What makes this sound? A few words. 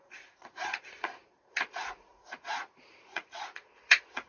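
scraping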